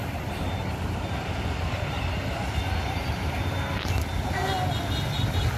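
Large coach bus's diesel engine running with a steady low rumble as the bus moves slowly at close range.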